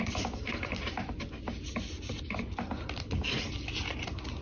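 Paper sticker sheets being handled on a desk: a run of light, irregular rustles, taps and scratches.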